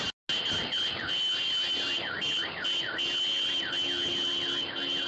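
Car alarm going off: a fast up-and-down wail, about three sweeps a second, over a steady high tone, set off by vehicles sliding on ice into parked cars. The sound cuts out briefly a little under half a second in, and a lower steady tone joins about one and a half seconds in.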